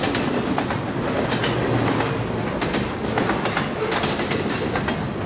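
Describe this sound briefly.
Double-stack intermodal container cars of a Canadian Pacific freight train rolling past. There is a steady rumble of wheels on rail with frequent clicks and clatter as the wheels cross rail joints.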